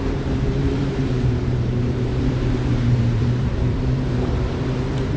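A boat engine running steadily at low revs: a low, even pitched hum.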